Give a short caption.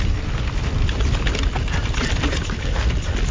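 Wind buffeting the bike-mounted camera's microphone as a steady low rumble, with the electric mountain bike clattering and knocking over rocks and ruts in quick, irregular hits.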